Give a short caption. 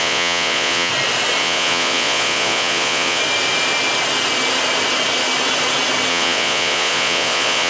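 Harbor Freight portable band saw cutting through steel: a steady motor whine over the rasp of the blade.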